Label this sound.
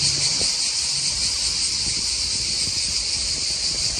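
cicada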